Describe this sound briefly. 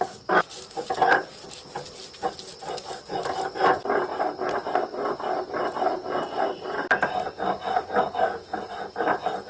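A knife chopping on a wooden board.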